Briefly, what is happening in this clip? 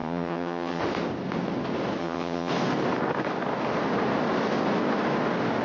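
Wind rushing over the microphone of a moving motorcycle: a loud, steady rush of noise.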